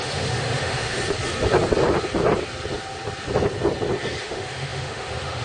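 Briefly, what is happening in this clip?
EMD GP40WH-2 diesel locomotive's turbocharged two-stroke V16 working under load as it pulls a commuter train away from a stop, laying down exhaust smoke. The steady engine drone slowly fades as the train moves off.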